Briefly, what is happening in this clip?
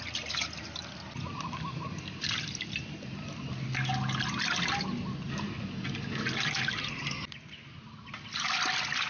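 Water in a clay pot as skinned frogs are washed by hand.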